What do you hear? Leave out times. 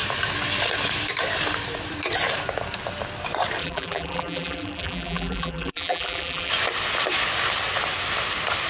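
Pork ribs sizzling as they stir-fry in a steel wok, with a spatula scraping and clicking against the pan.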